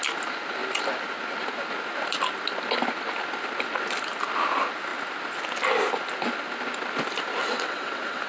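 A person biting into and chewing a slice of pizza close to the microphone, with scattered crunching clicks and wet mouth sounds.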